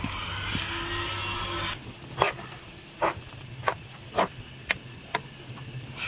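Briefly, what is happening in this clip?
Water with grated potato and shredded cabbage boiling and hissing in a frying pan.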